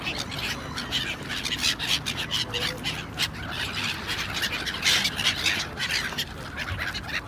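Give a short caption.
A flock of gulls calling over the water.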